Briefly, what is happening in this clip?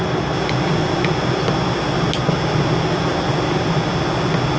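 Steady mechanical hum, like a fan, with a few scattered light clicks and taps of small screws and parts being handled while an ebike controller board is taken apart.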